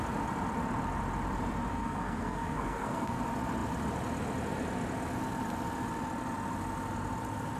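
Audi A8 D4's 4.2-litre FSI V8 idling steadily, with a thin steady whine running over it.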